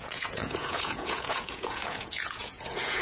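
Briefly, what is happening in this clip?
Close-miked chewing of chicken in a red spicy sauce with rice.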